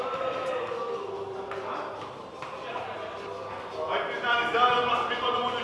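Men's voices calling out and talking, getting louder about two-thirds of the way through.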